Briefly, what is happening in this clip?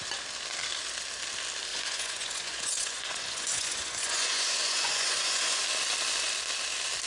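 Eggplant and tomato frying in hot mustard oil in a kadhai: a steady sizzle with a few light clicks.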